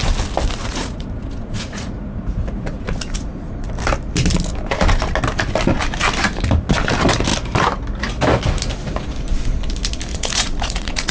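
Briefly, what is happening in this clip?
Crinkling and tearing of packaging as a box of trading cards is handled and opened.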